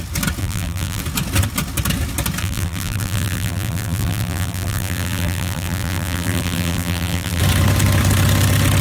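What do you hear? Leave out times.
Wright R-1820 Cyclone 9 nine-cylinder radial engine running on a test stand, turning its propeller.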